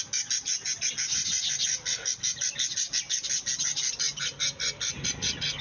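Budgerigar chick squawking in rapid, rasping pulses, about seven a second, in distress as it is pulled by hand from its clay-pot nest.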